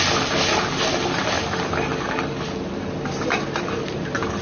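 Steel ladle stirring and scraping tomato paste and onions in a stainless steel kadai, with a light sizzle from the pan that fades over the first two seconds and a few sharp clicks of the ladle against the metal, the loudest about three and a half seconds in.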